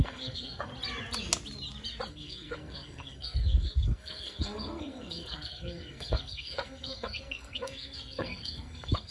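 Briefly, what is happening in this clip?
Birds chirping and chattering without a break, with clucking calls mixed in and a few short low bumps.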